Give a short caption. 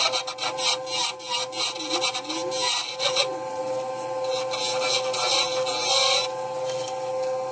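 Wood lathe running with a steady motor whine while a hand-held turning chisel cuts the spinning wooden goblet stem, the cut heard as a dense scraping hiss.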